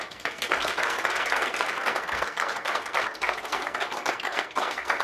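A small seated audience applauding: many hands clapping in a dense, steady mass that starts just after the opening.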